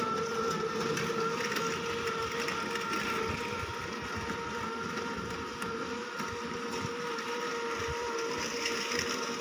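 Motor of a push-along cow dung collecting machine running with a steady whine over an uneven low rumble as it is wheeled along, picking up dung.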